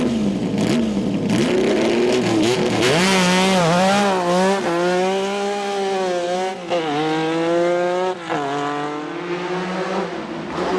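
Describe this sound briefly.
Lancia Stratos HF Group 4 rally car's Ferrari Dino 2.4-litre V6 revving hard, climbing through the gears with quick shifts. The revs fall back and it pulls hard again several times.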